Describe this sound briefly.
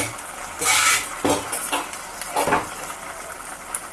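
A metal spoon clinking against a metal pan and bowl as chilli powder is spooned into simmering chickpea masala.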